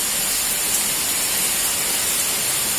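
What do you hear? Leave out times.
Steady heavy rain falling on a road, roof and garden plants.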